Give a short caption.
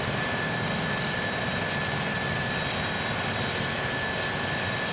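Eurocopter EC135 twin-turbine helicopter running on the ground with its rotors turning: a steady high turbine whine over a low rotor rumble, holding level without spooling up.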